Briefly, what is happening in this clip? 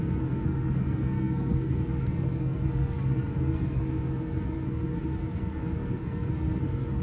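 Boeing 787 airliner's jet engines and cabin air heard from inside the cabin as a steady low hum with a few constant tones while the aircraft taxis slowly.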